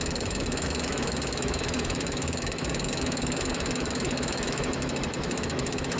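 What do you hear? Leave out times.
Shimano lever-drag trolling reel being cranked, its gears and pawl clicking rapidly and steadily as line is wound in under the load of a hooked wahoo.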